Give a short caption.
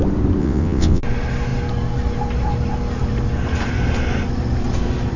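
Boat engine running with a steady low rumble and hum.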